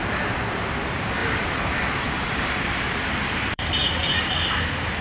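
Steady outdoor background noise, a dense traffic-like rumble and hubbub with no single clear source. It cuts out for an instant about two-thirds of the way through.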